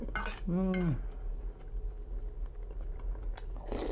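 Metal spoon clinking and scraping in an aluminium bowl of borscht, with a short voiced murmur from the eater about half a second in. Near the end comes a loud slurp of soup from the spoon.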